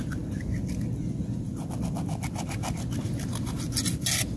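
Kitchen knife slicing a skin-on raw fish fillet on a flat stone: a quick run of short scraping strokes starting about two seconds in, with one sharper scrape near the end.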